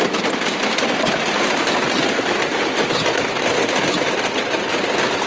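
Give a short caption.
Heavy rain falling on a motorhome's roof, heard from inside: a steady rush of noise scattered with many small ticks of drops.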